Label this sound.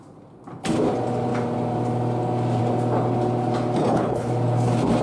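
mower engine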